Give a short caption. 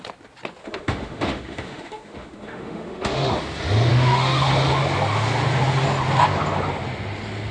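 Scuffling knocks.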